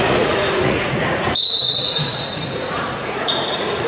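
Referee's whistle blown to start a wrestling bout: one sharp blast about one and a half seconds in, then a shorter blast near the end, over the chatter of spectators echoing in a gym.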